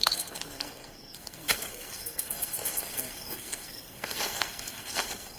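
Outdoor field ambience: scattered rustles and clicks of hands and feet moving through grass and dry leaf litter, with a faint short high chirp repeated throughout.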